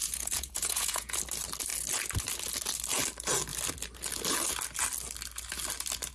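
Foil wrapper of a hockey card pack being torn open and crumpled by hand, a continuous crackly crinkling.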